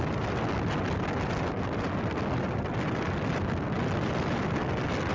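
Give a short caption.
Strong wind buffeting the microphone: a loud, steady rumbling rush with no break.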